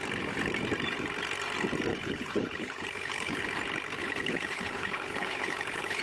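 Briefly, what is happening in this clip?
1941 Caterpillar D2 crawler's four-cylinder D3400 diesel engine running steadily under load as it pulls a two-bottom moldboard plow.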